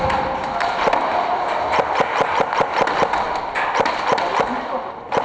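Airsoft guns firing rapid, irregular single shots, about three or four sharp cracks a second, over a steady background hiss.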